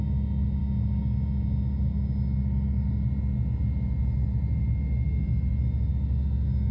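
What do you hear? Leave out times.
Mi-8 helicopter heard from inside the cabin: a loud, steady drone of rotor and engines, with a constant high whine over it.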